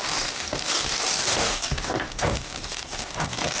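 Clear plastic shrink wrap crinkling and rustling as it is handled and pulled off, with scattered small clicks, loudest about one and a half seconds in.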